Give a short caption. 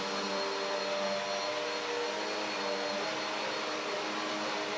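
Black+Decker Airswivel bagless upright vacuum cleaner running steadily while pushed back and forth over a rug, a constant high whine over the motor.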